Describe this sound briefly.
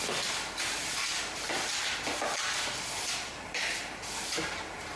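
Irregular knocks, clatters and short scrapes of cleaning with a long-handled broom in a bathroom, a dozen or so, uneven in spacing.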